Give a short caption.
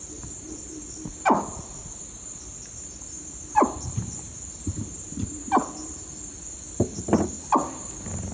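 A steady high-pitched chorus of night insects from the swamp.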